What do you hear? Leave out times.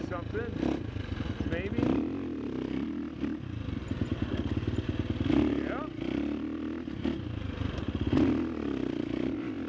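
Husqvarna FX350 dirt bike's 350 cc four-stroke single-cylinder engine running under way, its pitch rising and falling as the throttle is opened and closed. Scattered knocks and clatter come from the bike over rough ground.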